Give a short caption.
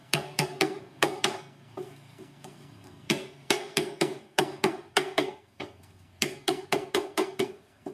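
Knife and meat cleaver chopping green onion and lemongrass on a thick wooden chopping block. Quick runs of chops come first.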